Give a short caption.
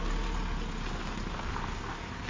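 Scattered clicks and knocks.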